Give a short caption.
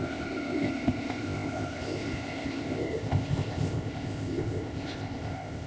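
Kintetsu 50000 series electric limited express train passing close by, its wheels clattering over the rail joints.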